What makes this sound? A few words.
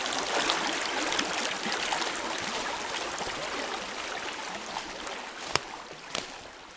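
stream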